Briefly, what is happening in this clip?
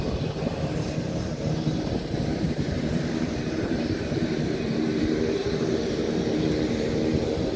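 Small air-ambulance aircraft's engines running at idle on the ramp, a steady drone with an even hum, heard from inside the cabin.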